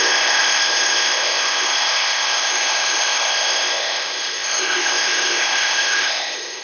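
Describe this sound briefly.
Bench pillar drill running a 2.5-inch hole saw through an oak board: a loud, steady cutting noise over the motor's whine.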